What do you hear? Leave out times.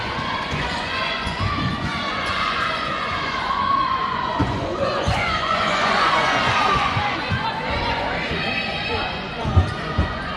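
Indoor volleyball play: the ball being struck and hitting the hardwood floor in scattered thumps, over a steady hubbub of spectators' and players' voices in the gym.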